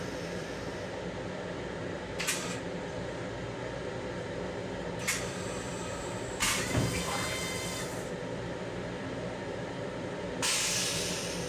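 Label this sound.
train toilet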